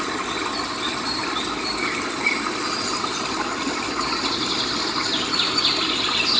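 Low steady background noise with a few faint, short high chirps, most of them in the second half.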